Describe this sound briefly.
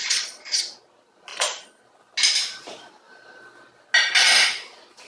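Ice and a spoon clinking against stemmed drinking glasses as ice is added to juice: about five separate clinks or short clusters of clinks.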